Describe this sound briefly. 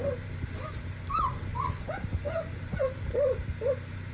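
Three-week-old Cane Corso puppies whimpering and squeaking.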